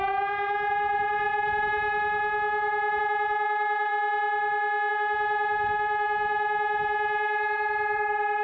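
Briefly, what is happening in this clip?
New Hörmann rooftop siren sounding a test alarm.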